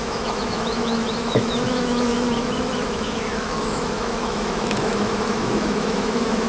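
Many honeybees buzzing around a beehive: a steady, even drone.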